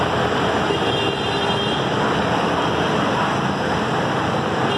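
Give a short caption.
Steady rushing noise of a flooded street, with faint voices in it.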